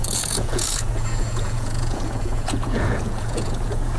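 Boat's outboard motor idling with a steady low hum, with a few sharp clicks in the first second.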